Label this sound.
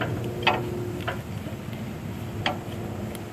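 car jack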